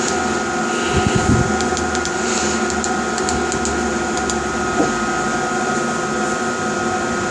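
A few soft knocks and light clicks as buttons on the calibrator's front-panel keypad are pressed, mostly in the first half, over a steady hum with a faint high tone from the running bench instruments.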